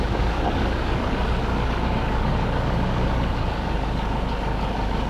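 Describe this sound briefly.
Mitsubishi Pajero's engine running steadily at low revs.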